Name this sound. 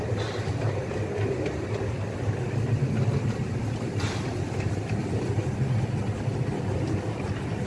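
steam train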